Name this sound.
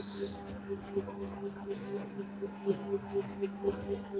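animal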